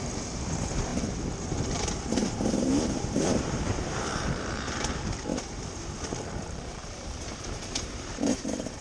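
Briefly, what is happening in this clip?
Off-road dirt bike engine revving up and down under hard riding.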